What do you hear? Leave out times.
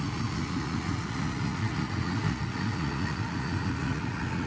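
Ford 6.0-litre Powerstroke V8 turbodiesel idling steadily.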